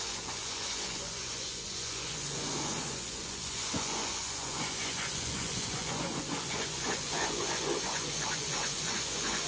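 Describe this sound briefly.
High-pressure washer jet spraying water against a pickup's wheel and lower bodywork.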